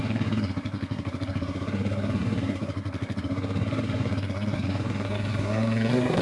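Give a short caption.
Four-wheeler (ATV) engine running at a steady idle with an even firing pulse.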